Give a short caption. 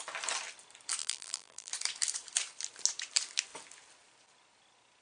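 Crinkling snack packaging as a wrapped mini Kit Kat is pulled from its bag and handled.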